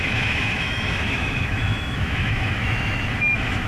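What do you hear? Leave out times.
Paragliding variometer beeping in short high tones that step in pitch, the climb signal of rising air.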